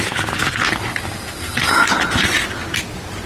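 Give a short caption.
Handling of a clear plastic Blu-ray case while its paper cover insert is flipped to the reverse art: the paper sleeve rustles and scrapes as it slides out and back into the case, with scattered sharp clicks and taps from the plastic case.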